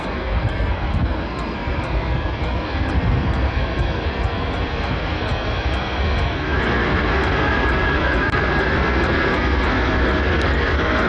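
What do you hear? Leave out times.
Antonov An-124-100's four D-18T turbofans at high power on its takeoff roll. The jet roar grows steadily louder as the aircraft approaches.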